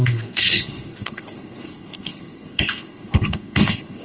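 Computer keyboard being typed on slowly: about eight faint, irregularly spaced keystrokes as a short phrase is entered.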